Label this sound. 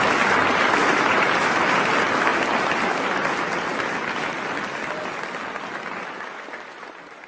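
audience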